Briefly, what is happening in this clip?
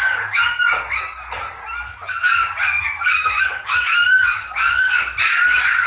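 A litter of three-week-old Dalmatian puppies whining and squealing, many short high-pitched cries overlapping almost without pause.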